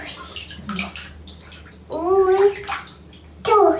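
A toddler in a bathtub making two short vocal sounds, the second briefly louder, over faint bathwater sloshing.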